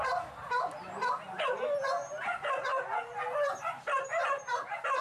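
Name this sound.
dog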